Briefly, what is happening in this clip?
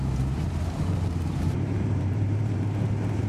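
Car engine running, heard from inside the cabin.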